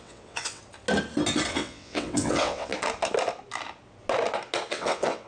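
Stainless steel bowls and strainers clinking and clattering against each other in a kitchen drawer as they are lifted and put back, with plastic containers knocking together later on.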